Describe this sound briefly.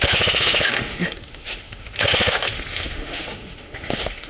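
Airsoft gun firing on full auto in four bursts, two short ones.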